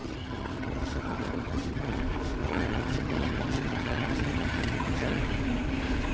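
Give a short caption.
Mountain bike riding along a dirt trail: tyres rolling and the bike rattling and clicking over the ground.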